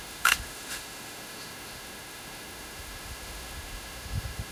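Steady outdoor background hiss with a sharp click about half a second in and a fainter click just after it; a few low bumps near the end.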